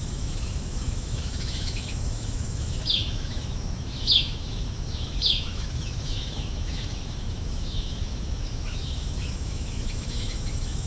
Early morning, Frauhiger Homestead Farm, Wells County, IN. Recorded at an Arts in the Parks Soundscape workshop sponsored by the Indiana Arts Commission and the Indiana Department of Natural Resources.
Indiana, USA